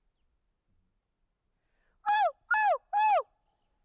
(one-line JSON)
{"title": "Echo leider nicht hörbar", "date": "2011-07-08 16:02:00", "description": "Echo ausprobiert, zweiseitig sogar, jedoch sehr leise und verzögert, Windgeräusche dominieren", "latitude": "46.37", "longitude": "7.68", "timezone": "Europe/Zurich"}